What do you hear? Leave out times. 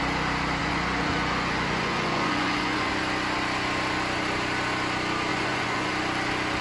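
A small engine running steadily throughout, its pitch shifting a little now and then.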